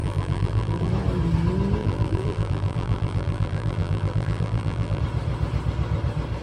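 Steady low engine rumble with a fast even pulse, like a vehicle idling. A faint, wavering low cat growl rises and falls between about a half and two and a half seconds in, and a louder cat voice starts just before the end.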